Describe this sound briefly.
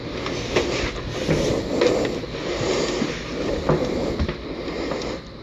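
Scattered soft knocks and thumps over faint rustling.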